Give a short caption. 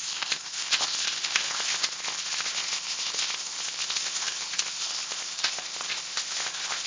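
Freezing rain falling on deep snow and snow-covered deck surfaces: a steady, dense crackle of many fine ticks.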